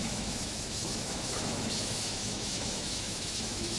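Blackboard eraser wiping chalk off a chalkboard in repeated sweeping strokes, a steady scratchy rubbing.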